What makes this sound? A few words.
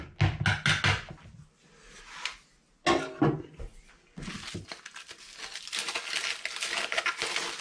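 plastic bag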